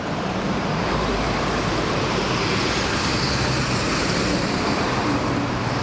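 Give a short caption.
Steady highway traffic: passing motorbikes and cars running by, with a horn tooting now and then.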